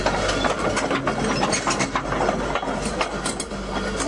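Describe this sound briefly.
Kobelco SK125SR hydraulic excavator running as it swings and works its boom, arm and bucket. The engine hums steadily under a stream of metal clanking and rattling from the machine.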